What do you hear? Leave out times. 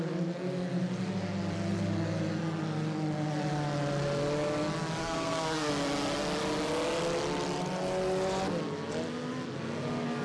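Engines of several compact demolition-derby cars running and revving on a dirt track, their pitches rising and falling as they accelerate and slow, with a few sharp knocks.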